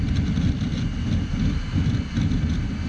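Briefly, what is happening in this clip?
Wind buffeting the microphone of a camera mounted on a motorcycle riding at highway speed, a loud, rough low rumble, with the motorcycle's engine and road noise underneath.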